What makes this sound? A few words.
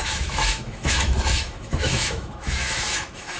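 paper towel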